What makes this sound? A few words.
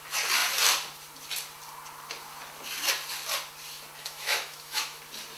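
rustling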